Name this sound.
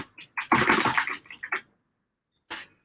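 keyboard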